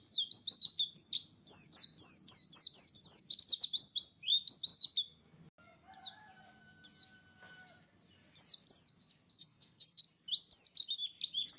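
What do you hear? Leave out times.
White-eye (pleci) twittering: rapid high-pitched chirps in three long bouts.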